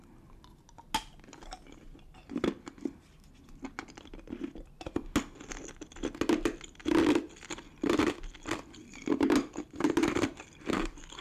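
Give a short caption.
Close-miked crunching and chewing of ice in the mouth: many sharp crunches one after another at an irregular pace, with duller chewing between bites.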